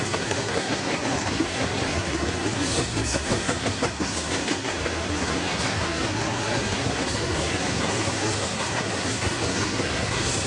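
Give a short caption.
Freight train of loaded steel coil cars rolling past close by: a steady rumble of steel wheels with a continuous clickety-clack over the rail joints.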